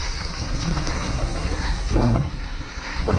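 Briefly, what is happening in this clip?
Wind buffeting the microphone and a mountain bike rattling over a rough dirt trail at speed on a descent.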